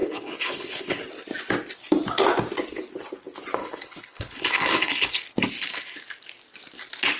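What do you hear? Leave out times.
Clear plastic shrink wrap being torn and crumpled off sealed trading-card hobby boxes, with the boxes handled and opened, in irregular rustling bursts.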